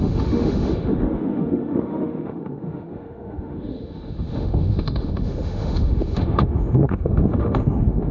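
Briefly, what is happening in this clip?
Wind buffeting the microphone of a 360 camera, mixed with a snowboard hissing and scraping over snow as the rider descends.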